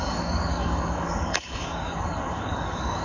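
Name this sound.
hand clap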